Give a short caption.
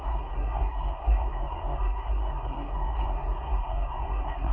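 Steady, muffled wind buffeting and rolling road noise picked up by a bicycle-mounted GoPro while riding.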